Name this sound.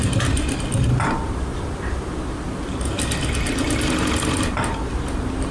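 sewing machine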